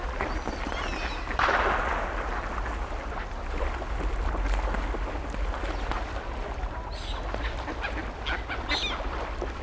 berlin, paul linke ufer - landwehrkanal, ducks and seagulls
someone feeds ducks and seagulls
Berlin, Germany, 1 January 2010, 13:40